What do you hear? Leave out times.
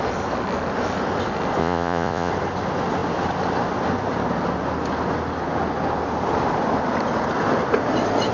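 Street traffic and wind on the microphone of a moving bicycle's camera: a steady rush of noise.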